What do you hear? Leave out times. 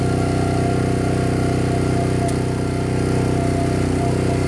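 Small gasoline engine running steadily at constant speed, with a steady high whine over it.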